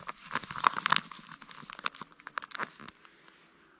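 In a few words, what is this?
food pouch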